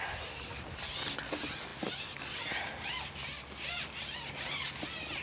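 A long carbon match-fishing pole being shipped out hand over hand, its sections sliding through the hands with a run of rubbing swishes about twice a second.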